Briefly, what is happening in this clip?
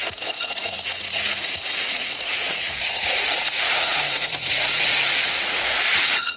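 Crunchy roasted chickpeas dropped by the handful into a glass container, a dense run of hard little clicks and rattles against the glass.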